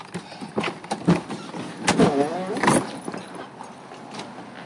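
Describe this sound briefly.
Clicks, knocks and rustling as people get out of a parked car.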